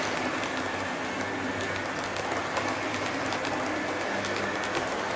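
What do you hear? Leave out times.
HO-scale Roco DB class 110 model electric locomotive and its coaches running on model track: a steady motor whine and the hum of the wheels rolling, with light clicks over the rail joints.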